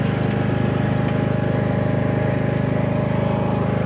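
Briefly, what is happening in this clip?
Riding lawn mower engine running steadily.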